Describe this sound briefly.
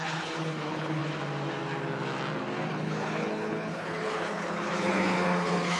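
Several stock car engines running hard on a short oval. Their pitches overlap and rise and fall in repeated sweeps as the cars accelerate and ease off.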